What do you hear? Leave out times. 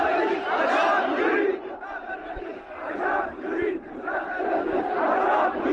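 A large crowd of protesters shouting together, loud and continuous.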